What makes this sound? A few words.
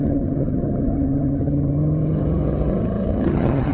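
car exhaust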